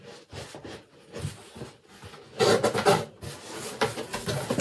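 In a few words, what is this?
packaging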